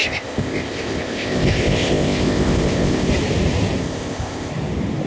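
Wind buffeting the microphone in gusts, over the steady hiss of surf breaking on the beach; the wind rumble gets louder about one and a half seconds in.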